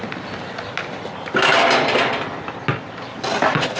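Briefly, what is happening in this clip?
Basketball being dribbled on asphalt.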